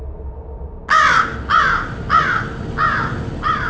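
A bird calling five times in a row, starting about a second in, with roughly one call every 0.6 seconds.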